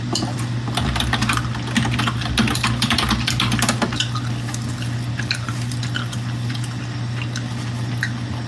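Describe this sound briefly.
Close-up chewing and biting of a crunchy snack stick.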